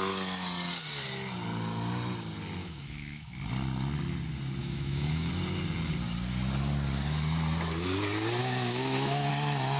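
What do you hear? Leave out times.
Off-road buggy engine revving hard, up and down again and again, as the buggy labours through deep mud.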